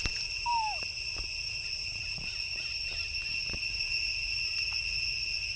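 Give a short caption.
Steady high-pitched insect drone, holding one high note with higher overtones throughout.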